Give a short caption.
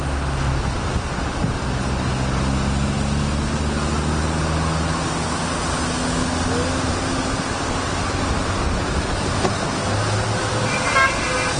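Engines of classic cars running in a slow procession, a steady low drone with road and tyre noise and engine pitch rising and falling gently.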